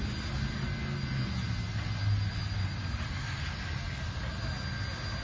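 Freight train rolling slowly past, a steady low rumble of cars and wheels on the rails.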